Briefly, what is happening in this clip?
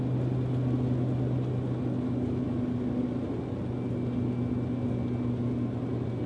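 Twin Pratt & Whitney Canada PT6A turboprops of a C-145A Combat Coyote, heard from inside the cockpit, run as a steady drone with an even, rhythmic throb during the landing approach.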